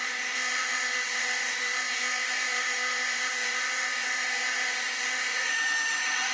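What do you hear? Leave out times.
The electric motor of a Lionel 1065 toy train locomotive, held in the hand and running off the transformer with its wheels spinning free: a steady whirring hum.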